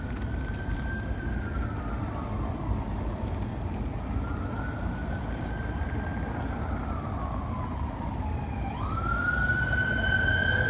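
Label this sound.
ambulance siren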